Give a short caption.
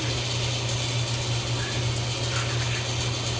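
Electric pump of a syrup filter press running steadily with a low, even hum as it pushes syrup through the press.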